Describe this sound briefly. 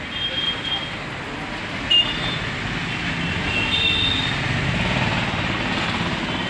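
Road traffic with vehicle horns tooting again and again.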